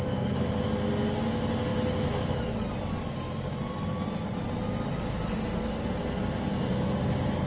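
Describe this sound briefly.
MAN NG313 articulated city bus with its 310 hp diesel and Voith automatic gearbox.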